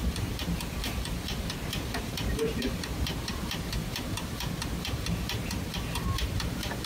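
Toaster oven's mechanical dial timer ticking as it runs down the bake: quick, even, faint ticks, roughly four or five a second, over a low hum.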